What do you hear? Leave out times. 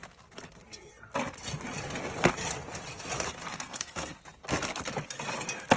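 Boiled crawfish shells clattering as a trayful is tipped into a cooler of boiled crabs.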